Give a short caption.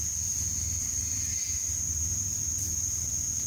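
An insect's steady, unbroken high-pitched call in the forest, over a low rumble.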